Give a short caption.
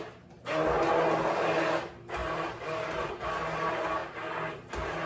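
Handheld immersion blender puréeing a pot of butternut squash soup, its motor running in spurts and stopping briefly several times as it is pulsed.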